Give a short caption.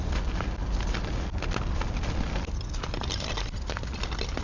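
Soft reformed Ader gym chalk crumbling and crushing in hands, a dense crackle with many sharp snaps as the chunks break into powder.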